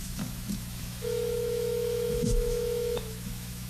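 Telephone ringback tone: one steady tone lasting about two seconds, the sign that the called line is ringing and not yet answered. A soft thump comes shortly before the tone stops, with a few faint clicks before it.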